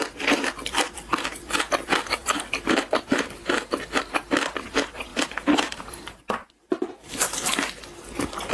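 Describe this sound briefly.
Close-miked chewing and wet mouth sounds from eating a soft, cream-filled crepe: a fast, irregular run of small sticky clicks and smacks, with two brief pauses.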